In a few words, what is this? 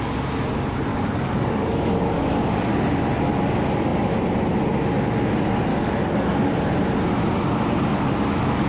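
rice mill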